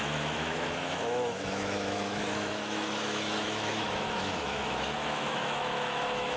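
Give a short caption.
Engines of two Toyota Fortuner SUVs running hard through a muddy paddy field, the revs rising and falling.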